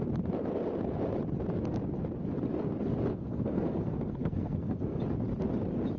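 Wind buffeting the camcorder microphone: a loud, steady, low rumble.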